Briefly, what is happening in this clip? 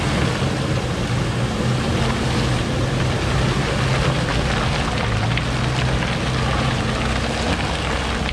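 Off-road 4x4 engines running steadily under load as they drive through deep mud.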